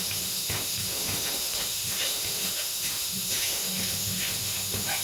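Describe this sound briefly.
Thin stream of tap water running into a bathtub, a steady hiss, broken by quick clusters of splashes and clicks as a Cornish Rex cat plays in the stream.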